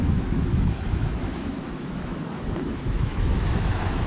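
Small waves washing onto a sandy beach and shallow water running, with wind rumbling on the microphone.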